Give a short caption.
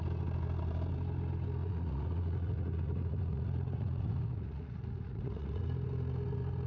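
JCB 3DX backhoe loader's diesel engine working the front loader, revs rising and falling as the bucket scoops and lifts soil and broken bricks.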